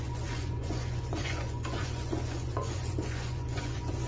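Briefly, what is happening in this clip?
A wooden spatula stirring and scraping dry urad dal around a metal kadai, the grains rustling and rattling against the pan in repeated strokes as the dal is dry-roasted on a low flame. A steady low hum runs underneath.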